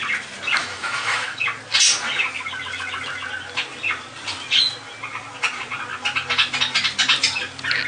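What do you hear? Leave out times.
Pet budgerigars chattering: a steady stream of short chirps and warbling notes.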